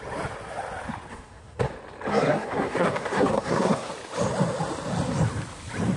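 Electric RC truck driven hard over dry leaves and dirt, its motor revving in uneven surges while the tyres churn and throw up leaves. The loudest surges come a little after the middle.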